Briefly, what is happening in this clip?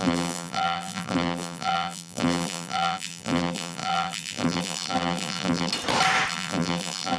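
Opening theme's percussion.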